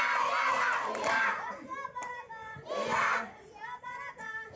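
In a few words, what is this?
children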